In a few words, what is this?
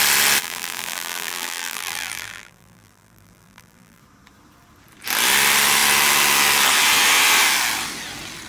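power drill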